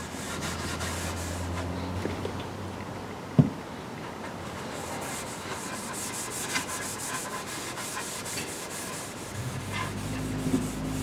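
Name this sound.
cloth rubbing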